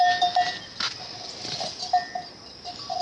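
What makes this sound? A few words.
goat bell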